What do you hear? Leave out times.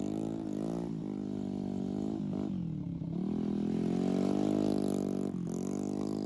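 Small step-through motorcycle engine revving hard.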